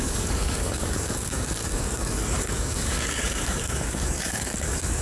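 Small wood fire burning in a folding steel stove, faint, with a few scattered crackling pops.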